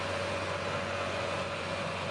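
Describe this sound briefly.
Massey Ferguson tractor's diesel engine running steadily under heavy load as it pulls an overloaded sugarcane trolley.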